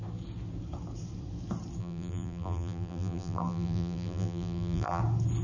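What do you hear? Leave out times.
A spoon stirring and mashing boiled potato and peas in a glass bowl: soft scrapes and light taps.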